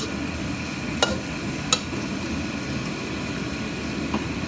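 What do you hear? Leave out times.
Metal spatula clinking and scraping against a steel wok while stir-frying, about a dozen sharp irregular clinks over a steady background noise.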